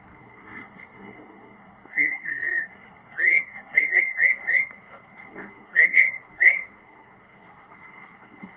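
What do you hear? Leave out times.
Puppy giving a string of short, high-pitched yips and whines while play-wrestling, each rising in pitch, about ten in two quick clusters.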